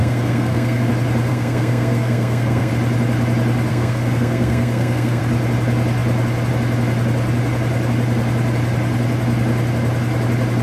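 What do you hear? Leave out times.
KitchenAid Superba KAWS850LT1 top-load washing machine running a full load, with a steady, unbroken motor hum and a constant whirring of the turning tub.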